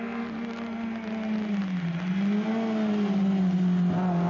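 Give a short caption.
Fiat Seicento rally car's engine at full throttle and high revs.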